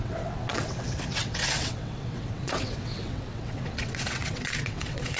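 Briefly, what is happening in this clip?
Banana stalk sheaths being peeled off by hand.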